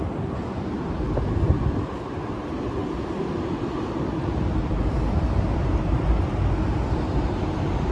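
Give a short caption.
City street traffic.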